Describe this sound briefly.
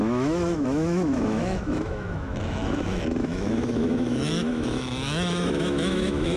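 Engine of a Senior Mini class off-road racer, heard from on board, revving up and falling back over and over as the throttle is worked around the track. A steady low rumble of wind and ground noise runs underneath.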